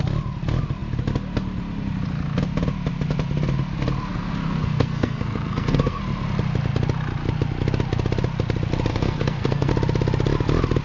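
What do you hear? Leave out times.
Two-stroke single-cylinder engine of a TRS RR 300 sidecar trials outfit running and revving up and down as it is ridden slowly through a trials section, with frequent knocks and clatter from the outfit.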